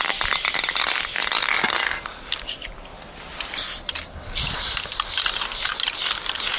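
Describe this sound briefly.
Aerosol spray-paint can hissing in long bursts as paint is sprayed onto a concrete wall.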